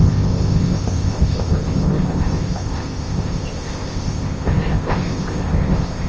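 Electric suburban train running at speed, heard from inside the carriage: a steady, loud rumble of wheels on rails.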